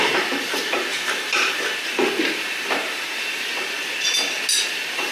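Light metallic clinks and scrapes of hand tools and a metal can being handled on a workbench. There are a few sharp clicks, and one short ringing clink near the end.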